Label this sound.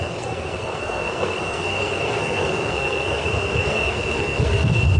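embroidery handling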